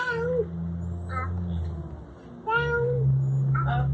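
Saucer swing squeaking at its hangers as it swings back and forth, a pitched squeak that rises and falls, about every second and a half, over a steady low hum.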